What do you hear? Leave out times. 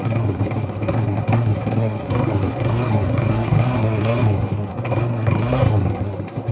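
Kawasaki Barako 175 motorcycle's single-cylinder four-stroke engine idling steadily.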